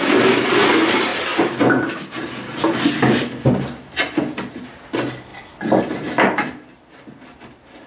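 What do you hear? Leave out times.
Painted wooden boards being handled on an OSB sheet: a series of separate wooden knocks and clatters as pieces are picked up and set down.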